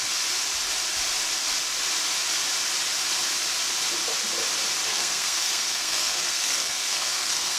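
Chicken strips in a honey and soy sauce glaze sizzling steadily in a frying pan.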